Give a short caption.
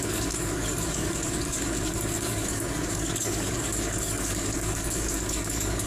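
A steady machine hum, even throughout, with a few faint clicks.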